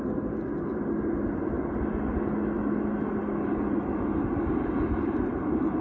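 Distant wide-body twin-engine jet airliner's engines running as it moves on the taxiway: a steady rumbling roar that slowly grows louder, with a steady hum that fades out about two and a half seconds in.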